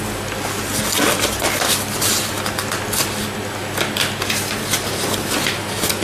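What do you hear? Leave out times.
A sheet of white paper being folded, creased and handled by hand: irregular rustling and crinkling with sharp snaps as folds are pressed.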